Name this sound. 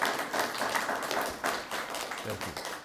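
applause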